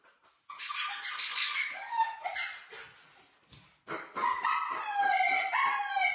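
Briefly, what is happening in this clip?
Siberian husky vocalising in a run of short, high, pitch-bending whines and yips, in several bursts with brief pauses. A loud swishing transition sound cuts off just as it begins.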